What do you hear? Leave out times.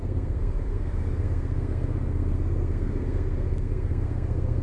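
Suzuki Gladius 400's V-twin engine running steadily at low speed through a slip-on exhaust, heard from on the bike.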